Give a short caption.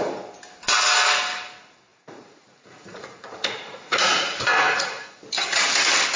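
An old fan heater being taken apart: its thin steel grille rods and wire handle scrape and clink against the sheet-metal housing as they are worked loose and pulled out. It is a string of separate metallic scrapes and rattles, several with a ringing tail.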